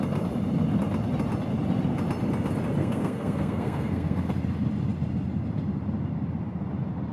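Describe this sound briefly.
A diesel passenger train running through the station.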